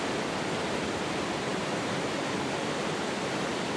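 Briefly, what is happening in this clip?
Small mountain-stream waterfall tumbling over rocks into a pool: a steady rush of white water.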